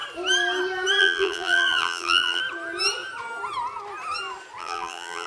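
A litter of one-day-old Czechoslovakian wolfdog puppies squealing and whimpering all at once: a dense chorus of short, high, rising-and-falling cries overlapping one another, with a lower drawn-out whine through the first half.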